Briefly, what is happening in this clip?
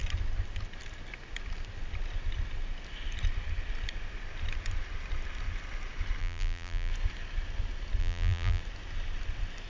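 Wind buffeting the microphone of a handlebar-mounted camera on a moving bicycle.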